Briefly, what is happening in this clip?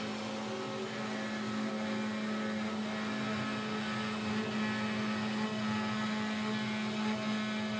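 CNC router milling wood: a steady machine hum with one constant tone while the spindle's bit cuts a carved profile into a board.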